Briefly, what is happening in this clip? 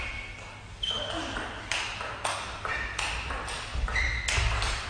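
Table tennis rallies: the celluloid ball clicking sharply off the bats and the table in quick runs of hits, with heavy thumps of feet on the floor. Between points there are short shouts and voices.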